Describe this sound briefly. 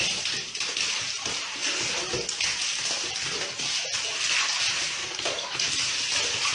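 Water running into a bathtub.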